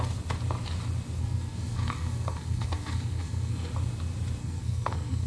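Steady low hum of an old TV soundtrack under faint, scattered clicks and soft rustles as a stack of loose manuscript pages is picked up and handed over.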